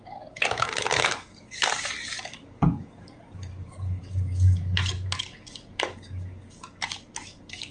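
A deck of oracle cards being handled and shuffled by hand. Bursts of rustling come about a second and one and a half seconds in, then a single knock about two and a half seconds in, then a run of short sharp card clicks and slaps.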